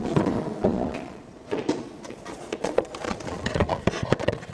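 Rustling and clicking of packaging and handling noise as a new fuel injector assembly is lifted out of its box, with many small irregular ticks and knocks.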